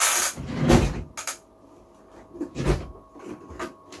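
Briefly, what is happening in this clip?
Handling noise at a phone repair bench: a run of separate knocks and scrapes as the circuit board and tools are moved into position, over a faint steady electrical hum.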